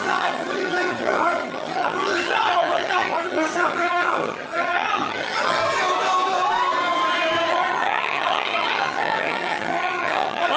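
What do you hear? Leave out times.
A crowd of spectators shouting and talking over one another, many voices at once, steady throughout.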